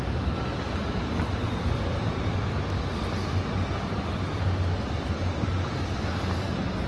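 Steady low rumble of city background noise, with no distinct events.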